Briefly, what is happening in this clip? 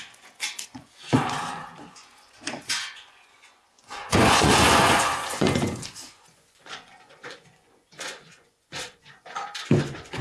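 Steel scaffolding being put together: frames and perforated steel deck planks knocked and slid into place, giving irregular metal clanks, knocks and scrapes.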